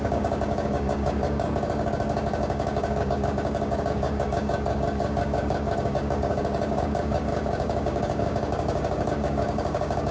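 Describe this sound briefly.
2005 Arctic Cat M6 snowmobile's two-stroke twin, just pull-started, running steadily and loud with a fast, even exhaust pulse. A single sharp knock.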